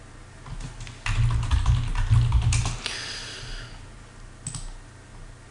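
Typing on a computer keyboard while logging in, with a run of keystrokes from about half a second in to about two and a half seconds in, then a few quieter scattered taps.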